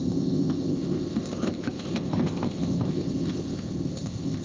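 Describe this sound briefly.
Water poured from a plastic jug into a steel cooking pot on a portable gas stove, over a steady low hiss.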